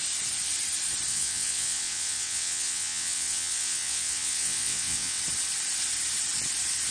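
CNC machining center milling an aluminium plate with a small end mill: a steady hiss over a low machine hum.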